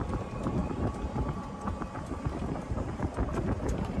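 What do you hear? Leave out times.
A golf cart moving along a wet paved path: an unbroken rumble of wind on the microphone and tyres on the path, with frequent small knocks and rattles from the cart.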